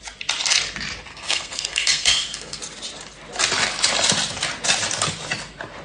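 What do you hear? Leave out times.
Cardboard packaging and plastic wrap rustling and crinkling as a boxed charger is unpacked and handled, with irregular small taps and clicks.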